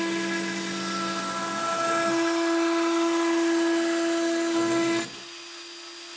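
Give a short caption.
Mostly printed CNC (MPCNC) router milling plywood: its spindle and stepper motors give a steady pitched whine.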